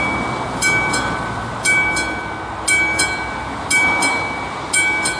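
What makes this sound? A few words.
crossing bell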